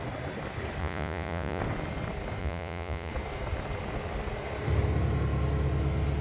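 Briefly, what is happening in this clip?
Side-by-side UTV on the move: steady engine drone and wind noise.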